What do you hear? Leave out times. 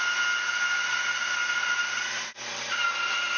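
Bandsaw running and ripping thin strips off a wood board: a steady whirring hiss with a few steady tones.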